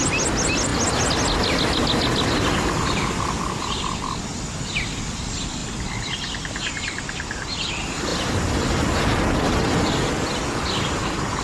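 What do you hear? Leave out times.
Island nature ambience.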